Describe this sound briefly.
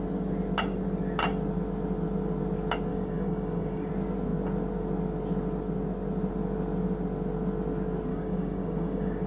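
A steady machine hum with several held tones, from a running appliance. Over it come a few light clicks, two of them close together, as pieces of cinnamon roll dough are set into a glass baking dish.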